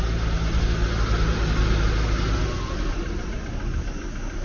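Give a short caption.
Street traffic: cars' engines running as they pass and idle.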